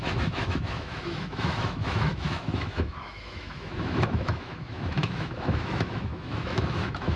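Close rubbing and rustling with many small knocks as leather grease is worked into a leather car seat by hand.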